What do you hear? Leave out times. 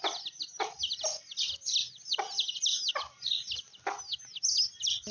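Chickens clucking faintly: a steady run of short, high chirping calls, with a few longer, lower clucks now and then.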